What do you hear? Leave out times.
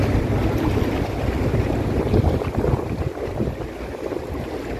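Wind buffeting the microphone over small sea waves washing against shore rocks.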